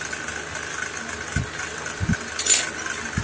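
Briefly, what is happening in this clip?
Wood-carving chisel struck with a wooden block mallet, cutting into a carved wooden dome: a run of sharp, irregular taps, some in quick clusters of two or three.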